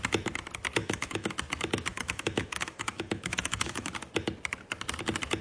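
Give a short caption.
Akko PC75B+ mechanical keyboard being typed on at about 80 words a minute, producing a dense run of keystrokes. The letter keys are stock Akko CS Jelly Pink linear switches and the modifiers are lubed Glorious Panda tactile switches.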